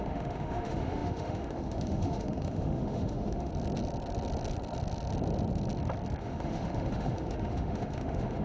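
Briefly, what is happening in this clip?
Steady rushing noise of a Catrike 700 recumbent trike riding at speed on pavement: wind on the microphone and tyre noise on the road, with a faint steady hum.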